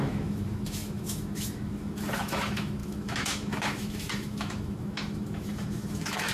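Plastic bag of cat treats crinkling as it is handled and opened, a string of short, sharp rustles, after a wooden kitchen drawer is slid open; a dull thump near the end.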